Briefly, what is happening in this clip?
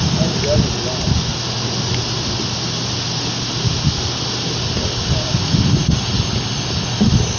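Steady hiss with a low hum under it while a soldering iron melts solder onto a cracked joint of a PGM-FI main relay's circuit board, with a few light knocks from handling.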